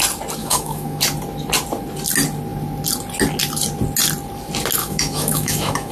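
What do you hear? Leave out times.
Close-up eating sounds.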